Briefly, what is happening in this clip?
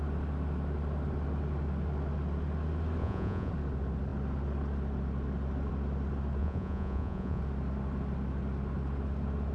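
Magni Gyro M16 gyrocopter's engine and pusher propeller running at low power while taxiing on grass, a steady drone.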